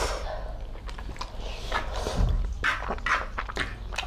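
Spicy instant noodles being slurped and chewed by two people eating, with a longer slurp at the start and short, scattered mouth and fork sounds after it.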